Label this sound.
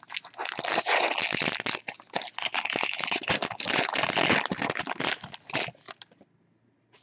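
wrapper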